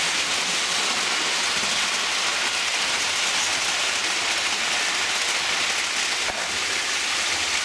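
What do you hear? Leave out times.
Lionel toy electric trains running on tinplate three-rail track: a steady rushing noise of metal wheels rolling on the rails.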